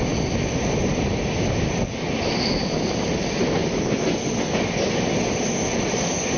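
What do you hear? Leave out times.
Train running on the rails: a steady loud rumble.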